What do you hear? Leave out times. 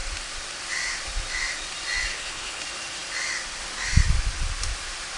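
A bird calling repeatedly, short calls in runs of two or three, about a dozen in all. A few low dull thumps sound under the calls.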